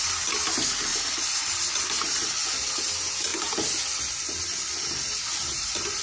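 Meat sizzling as it fries in hot oil in a pan, a steady hiss, with scattered clicks and knocks of a spatula stirring it.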